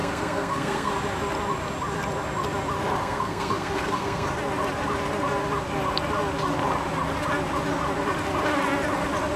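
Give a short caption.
Flying insects buzzing steadily, with a quick rhythmic pulsing running through the drone.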